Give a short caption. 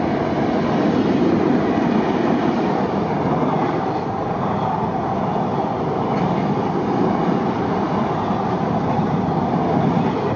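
A long train passing at speed, most likely a freight train, with steady wheel-on-rail noise and some clickety-clack over the rail joints.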